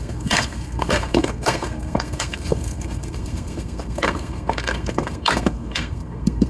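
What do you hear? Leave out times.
Scattered light clicks, taps and rustles of a plastic food tub being handled while zucchini sticks are tossed in flour.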